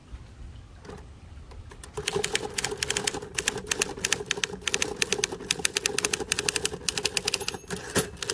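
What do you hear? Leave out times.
A 1960s Torpedo 18B portable typewriter being typed on quickly.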